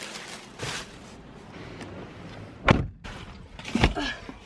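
Someone climbing into a car with rustling and handling noise, then the car door slamming shut about two and a half seconds in, followed by a softer thump a second later.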